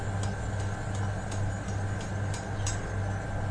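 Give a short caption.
Hot frying oil in a kadhai crackling.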